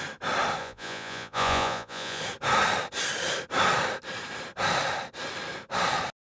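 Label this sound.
breathing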